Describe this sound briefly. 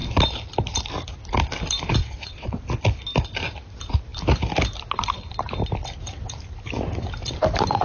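Shepherd-mix puppy chewing a bone: irregular crunches and clicks of teeth on bone.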